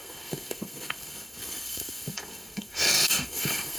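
Light handling noises at a sewing machine: scattered soft clicks and knocks, then a brief rustle with a sharp click about three seconds in. The machine is not running.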